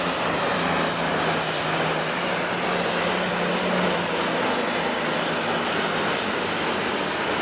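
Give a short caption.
Allis-Chalmers D-21 super stock pulling tractor's turbocharged diesel running flat out under full load as it drags the weight-transfer sled.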